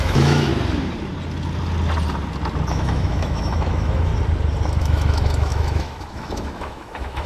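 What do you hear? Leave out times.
Ford 460 V8 in a 1979 Ford one-ton truck running hard under throttle, its rear tyres spinning on grass in a dusty burnout.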